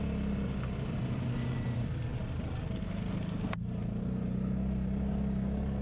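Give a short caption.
Off-road vehicle engine running under way on a dirt track, heard from inside the vehicle, its note rising and falling with the throttle.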